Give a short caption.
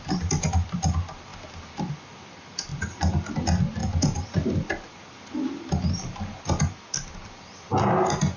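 Typing on a computer keyboard.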